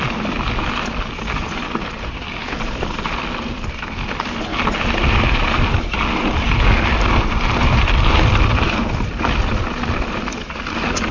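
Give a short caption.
Mountain bike riding down a dirt trail.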